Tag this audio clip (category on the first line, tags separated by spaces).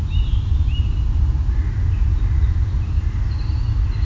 Soundscapes > Nature
meadow natural-soundscape phenological-recording raspberry-pi soundscape